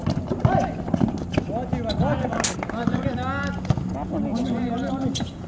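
A basketball bouncing and players' sneakers running on an outdoor concrete court, irregular hard knocks with one sharp smack near the middle, while players shout.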